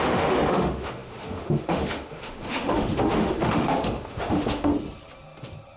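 Knocks and thuds of someone climbing a wooden ladder up through a floor hatch and moving across wooden floorboards, loudest in the first second, then several separate knocks, fading out about five seconds in.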